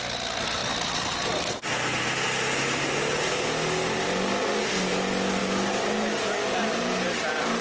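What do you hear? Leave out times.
Ford F-series pickup's V8 diesel doing a burnout.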